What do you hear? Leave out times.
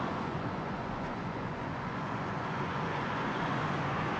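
Jet noise from an Airbus A380's four turbofan engines as it touches down and rolls out along the runway: a steady rushing noise with a faint high whine.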